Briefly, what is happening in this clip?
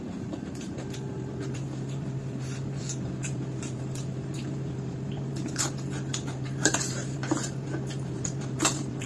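Metal spoon clinking and scraping against a stainless steel plate as poha is scooped up.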